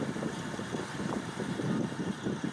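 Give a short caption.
An engine running steadily at idle, with four sharp clanks scattered through, the last one ringing briefly.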